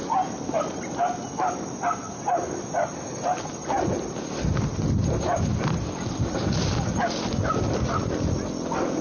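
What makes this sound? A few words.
dog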